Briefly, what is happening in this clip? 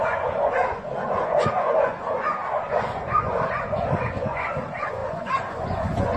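Dog barking, one bark after another without a break.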